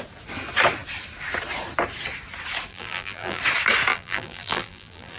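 Magazine-paper pages of a handmade junk journal being turned and handled: a faint string of soft paper rustles and light taps, the loudest about three and a half seconds in.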